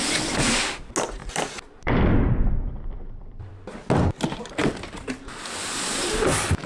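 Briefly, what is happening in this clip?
A run of sharp clicks, knocks and thunks.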